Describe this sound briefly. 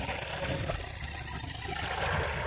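Large conventional saltwater fishing reel clicking rapidly as line is cranked in against a hooked fish.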